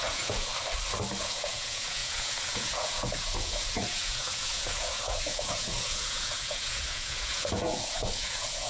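Beef chunks and onions sizzling in hot oil in a metal pot while a wooden spoon stirs and scrapes them, sautéing the meat with turmeric and black pepper. Irregular scrapes and knocks of the spoon against the pot, the loudest about seven and a half seconds in.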